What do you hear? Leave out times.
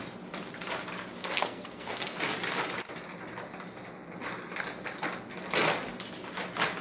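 A clear plastic bag holding paper manuals crinkling and rustling as it is lifted and handled, with irregular crackles all through.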